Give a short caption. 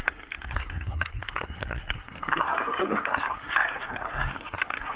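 Underwater sound picked up by a camera held below the surface while snorkeling over a reef: muffled low rumbling surges of water moving against the housing, with many faint crackling clicks throughout.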